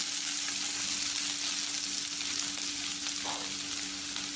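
Chopped onions sizzling steadily in hot oil in a stainless steel kadai, freshly added to oil with spluttered mustard seeds and cumin. A steady low hum runs underneath.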